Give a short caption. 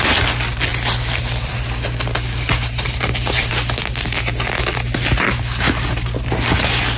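Clear plastic bag and foam wrap crinkling and rustling as hands unwrap a new handbag.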